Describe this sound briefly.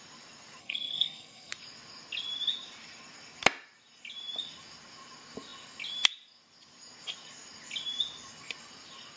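A small animal chirping.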